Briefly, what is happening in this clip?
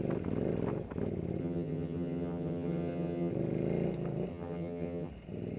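KTM 950 Super Enduro's V-twin engine running as the bike is ridden along rough singletrack, its pitch rising and falling with the throttle, with occasional knocks.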